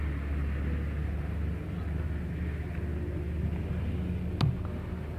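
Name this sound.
gunshot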